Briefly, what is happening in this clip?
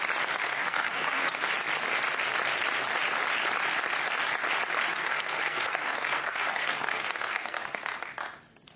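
Audience applauding: a few scattered claps.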